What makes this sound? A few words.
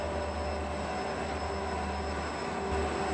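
diesel locomotive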